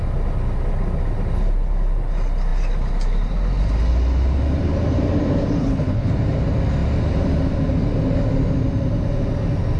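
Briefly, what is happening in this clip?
Semi-truck's diesel engine running under way, heard from inside the cab. Its note rises and falls a few times as the truck pulls away and gathers speed.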